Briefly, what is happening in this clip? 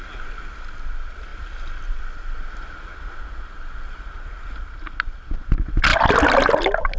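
Sea surf washing steadily around an action camera.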